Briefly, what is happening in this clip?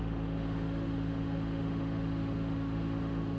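Turbocharged Toyota 1HZ straight-six diesel running steadily under load on a chassis dyno.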